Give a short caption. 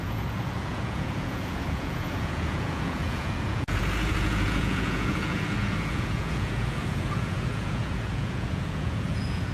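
Steady city road-traffic noise, a continuous low rumble of engines and tyres.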